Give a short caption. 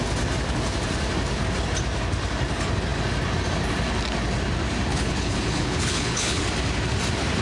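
Freight train passing close by.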